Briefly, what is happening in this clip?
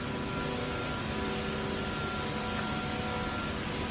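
Steady hum of factory machinery: a constant noisy hiss with several steady tones held through it.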